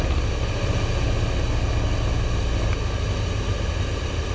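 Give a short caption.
Socata TB9 Tampico light aircraft's four-cylinder Lycoming piston engine and propeller, heard from inside the cabin as a loud, steady drone.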